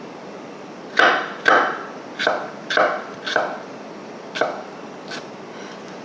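Chef's knife slicing a garlic clove on a wooden cutting board: six sharp knocks of the blade striking the board, unevenly spaced over about three and a half seconds, the first two loudest.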